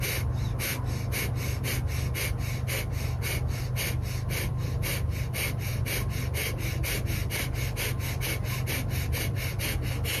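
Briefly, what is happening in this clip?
Breath of fire: a woman's rapid, forceful exhalations through the nose, each one a sharp puff driven by a quick, hard pull of the belly toward the spine.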